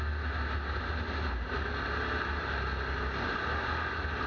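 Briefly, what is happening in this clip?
Street stock race car's engine running hard at racing speed on a dirt oval, heard from inside the cockpit as a loud, steady drone with road and wind noise, its pitch shifting only slightly through the corners.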